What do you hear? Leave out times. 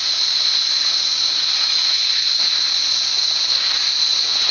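Handheld plasma cutter cutting half-inch abrasion-resistant steel plate: a loud, steady hiss of the arc and air with a high whine over a low hum.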